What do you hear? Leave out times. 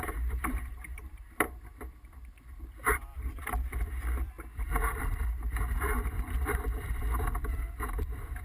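Wind buffeting the microphone in strong gusts and water rushing along the hull of a Tripp 37 sailboat under way, with scattered knocks and clicks.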